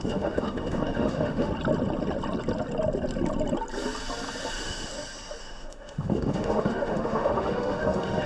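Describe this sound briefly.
Scuba diver breathing through a regulator.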